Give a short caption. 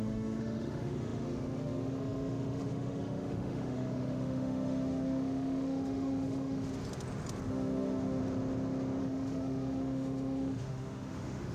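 Volkswagen Golf 7 GTD's 2.0-litre four-cylinder turbodiesel heard from inside the cabin under hard driving.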